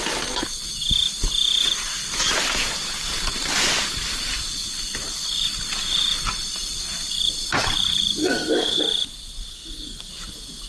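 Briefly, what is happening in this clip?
Night insects calling: a steady high-pitched chorus, with one insect near it calling in short on-and-off bursts. Now and then there is rustling and handling noise, and a few sharp clicks.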